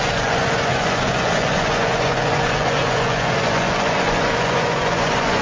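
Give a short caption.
Cargo truck's engine running steadily as the truck moves slowly.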